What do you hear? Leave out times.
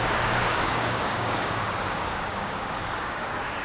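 Boeing 777-300ER's GE90 jet engines on final approach, a broad rushing noise that swells and fades, mixed with passing road traffic.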